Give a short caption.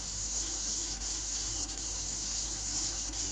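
Steady high hiss with a low electrical hum, from an open microphone's line noise heard through an online video call. The hiss drops out briefly a few times.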